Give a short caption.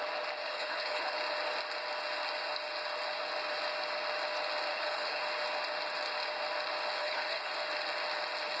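Soy protein extruder running steadily as it extrudes a continuous strand: a constant mechanical din from its belt-driven motor and screw, with a faint steady tone in it.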